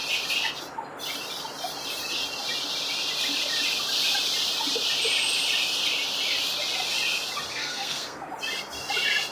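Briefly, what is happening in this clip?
Metal-cutting machine tool running in a machine shop.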